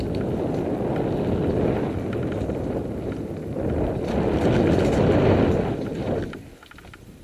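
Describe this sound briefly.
Rushing noise of a mountain bike speeding down a dirt forest singletrack: wind buffeting the mounted camera's microphone and tyres rumbling over the trail.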